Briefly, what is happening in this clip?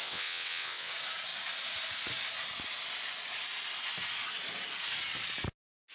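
Kärcher handheld steam cleaner jetting steam: a steady, loud hiss with a few faint taps.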